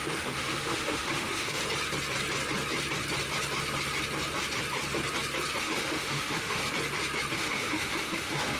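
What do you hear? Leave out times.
Mobile stone crusher at work: its engine runs steadily under a dense, continuous clatter of rock being crushed in the jaw.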